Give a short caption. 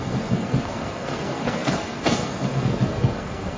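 Passenger train pulling out of the station.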